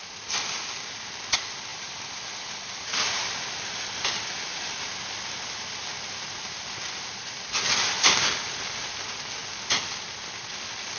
steam long
Recording of water poured on stove. Sustained steam. Recorded mono with a Neumann KM84.
stove, white-noise, sauna, noise, Steam